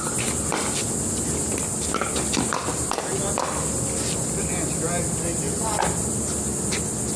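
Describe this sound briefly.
Pickleball rally: paddles striking the plastic ball, with ball bounces on the hard court, a string of sharp pocks at irregular intervals.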